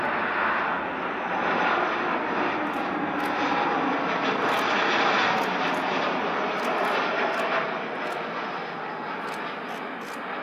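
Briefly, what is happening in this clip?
Boeing 737 MAX 8's CFM LEAP-1B turbofan engines on landing approach.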